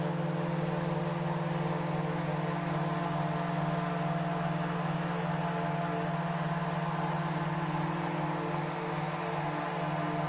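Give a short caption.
A few pencil strokes scratching across a wooden board.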